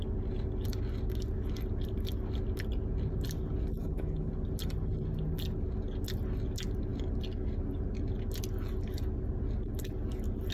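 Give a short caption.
A ball of baked crunchy clay being crunched: a steady run of crisp crackles and crunches.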